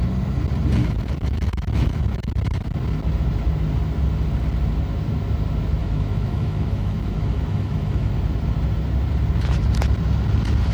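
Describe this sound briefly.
MCI D4505 motorcoach's diesel engine and road noise heard from inside the passenger cabin as the coach drives through town: a steady low drone with small shifts in pitch as it pulls away.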